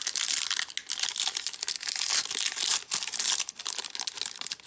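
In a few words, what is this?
foil wrapper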